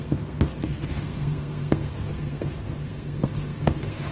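Pencil faintly scratching on paper in short strokes as small numbers are written, over a steady low hum.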